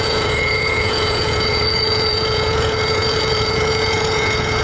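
A Bridgeport milling machine is running a large shop-built fly cutter that takes a light two-thousandths skim cut across a Honda GX610 aluminum cylinder head's gasket face. It makes a steady cutting noise with a high, even ringing whine.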